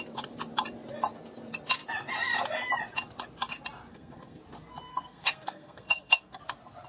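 A metal spoon clinking repeatedly against a glass mixing bowl while stirring a thick cocoa-and-oatmeal mixture, the sharp clinks coming irregularly two or three times a second. About one and a half seconds in, a rooster crows once for about a second.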